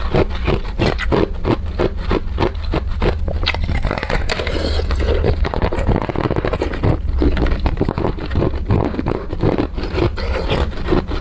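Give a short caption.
Hard clear ice, frozen in a plastic water bottle, being bitten and chewed close to the microphone: a rapid, unbroken run of crunching and cracking.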